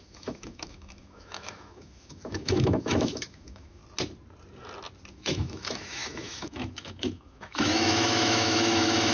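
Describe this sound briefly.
Parkside cordless drill spinning a drill-driven pump at a steady speed, drawing air and diesel out of a car's fuel line to bleed the diesel fuel system.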